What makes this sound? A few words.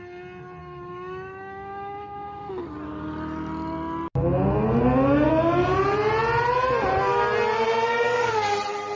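motorcycle engine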